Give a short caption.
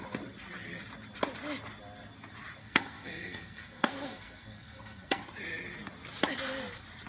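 Tennis rally.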